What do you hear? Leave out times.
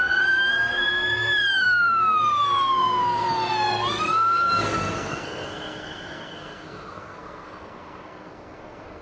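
Fire truck siren wailing.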